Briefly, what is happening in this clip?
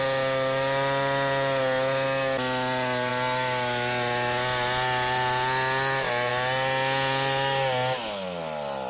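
Stihl 070 two-stroke chainsaw ripping a log lengthwise.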